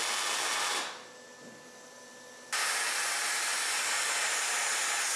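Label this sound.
MIG welder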